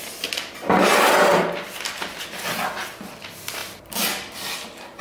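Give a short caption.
A sheet of baking paper rustling and being cut with a knife on a wooden tabletop: a run of scraping, rasping strokes.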